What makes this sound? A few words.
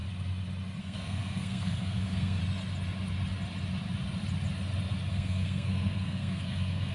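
combine harvester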